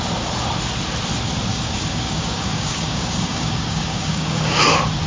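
A miniature donkey gives a single short, breathy snort about four and a half seconds in. A steady high-pitched drone runs in the background.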